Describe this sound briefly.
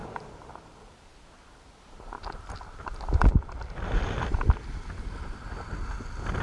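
Wind rushing over an action camera's microphone during a bungee jump's freefall and rebounds, coming in three long loud surges with quieter lulls between.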